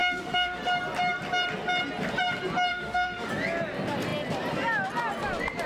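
A horn toots a quick run of short notes on one pitch, about three a second, for roughly three seconds. After that, high-pitched sounds warble up and down.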